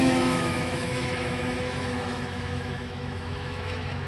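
Two racing snowmobiles at full throttle pulling away up a hill in a drag race. Their engine note is loud at first and fades steadily as they climb away.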